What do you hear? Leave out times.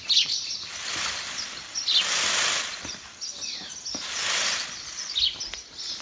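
Small birds chirping over and over, with several short bursts of rustling from a peacock shaking its fanned train in courtship display.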